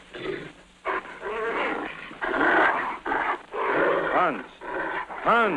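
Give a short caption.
A man making dog-like animal noises: a run of rough growls and snarls.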